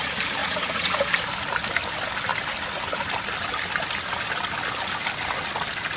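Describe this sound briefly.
Small garden waterfall: water trickling and splashing steadily over stacked stones into a backyard pond.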